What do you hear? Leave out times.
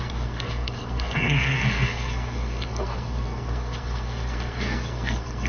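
Palette knife softly scraping and smearing thick mixed watercolor paint on a glass plate, in faint scattered strokes over a steady low hum.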